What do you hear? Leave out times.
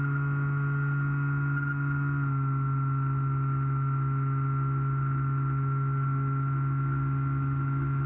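Skywalker FPV plane's electric motor and propeller heard from the onboard camera: a steady whine of several tones over wind rush.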